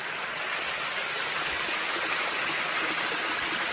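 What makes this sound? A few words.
waterfall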